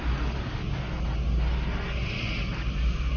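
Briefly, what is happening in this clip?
Traffic on a wet city street.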